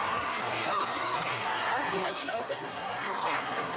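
Indoor volleyball court noise: many overlapping voices and shouts from players and spectators, sneakers squeaking on the court, and a few sharp smacks of the ball being played.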